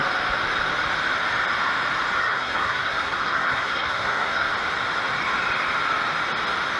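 Steady ambient noise of an indoor water park hall: water and crowd sound blended into an even hiss-like wash with no distinct events.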